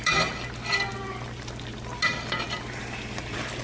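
Metal spoon clinking and scraping against a cast iron skillet while basting chicken in a simmering lemon-butter sauce, with a soft steady sizzle underneath. Two clearer clinks stand out, one near the start and one a little past halfway.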